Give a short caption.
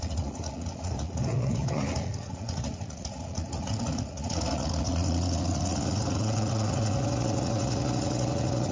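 Drag-race car engines.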